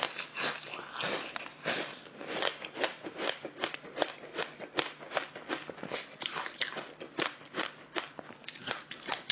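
Crunching and chewing of a crisp cracker thickly coated with black sesame seeds: it is bitten into and chewed, giving a dense, irregular run of sharp crunches throughout.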